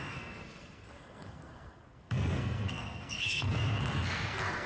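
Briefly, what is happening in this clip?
Table tennis in a hall.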